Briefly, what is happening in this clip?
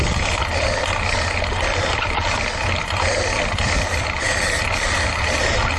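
Handlebar-mounted action camera on a mountain bike climbing a dirt track: a steady low rumble of wind and tyres on the dirt, with scattered clicks and rattles from the bike over bumps.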